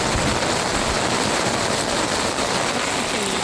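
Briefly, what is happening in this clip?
Steady hiss of heavy rain falling, an even rushing noise with no breaks.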